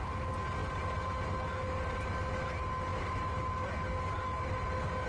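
General Electric AC44 diesel-electric locomotive hauling an intermodal train at speed, heard while pacing alongside it: a steady low rumble with a steady high whining tone over it.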